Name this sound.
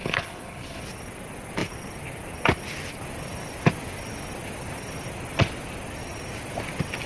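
chopping tool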